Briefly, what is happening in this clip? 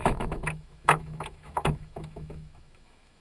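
Water sloshing and knocking against the hull of an RC boat, picked up by a camera mounted on its deck, over a steady low hum.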